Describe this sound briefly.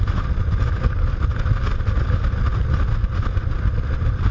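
Motorcycle cruising at highway speed: heavy wind rumble on the camera microphone over the steady drone of the engine.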